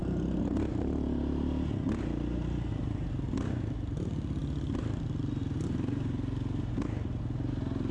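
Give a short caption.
Yamaha Raptor 700 quad's single-cylinder engine, with a Yoshimura exhaust, being ridden along a street: it accelerates, climbs in pitch and drops back again and again as he shifts and slows, with a few knocks and rattles from the machine.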